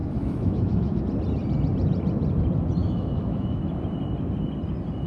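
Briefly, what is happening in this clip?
Steady low rumble of a Waratah electric train standing at the platform.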